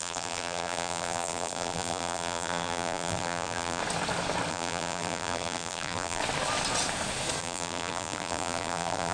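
Battered raw-mango chops deep-frying in very hot vegetable oil in a karai: a dense, steady sizzle and crackle of oil. It sets in suddenly, is loudest in the first moment, and cuts off abruptly near the end.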